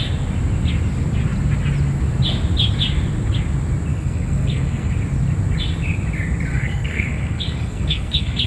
北投行天宮, Beitou District, Taipei City - birds